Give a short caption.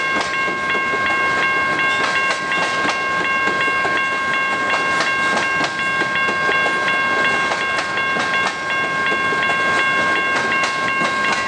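Freight train of covered hopper cars rolling past close by, its wheels clicking over the rail joints. A steady, high-pitched squeal of several tones sounds over the rumble without changing pitch.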